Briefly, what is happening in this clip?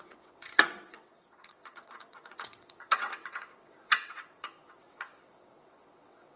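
Hand ratchet clicking in short runs, with metal tools clinking, while an oxygen sensor is loosened from the exhaust pipe.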